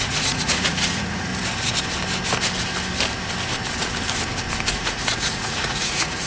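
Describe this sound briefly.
Cloth rag rubbing in quick repeated strokes over a lath hammer, wiping boiled linseed oil into its wooden handle.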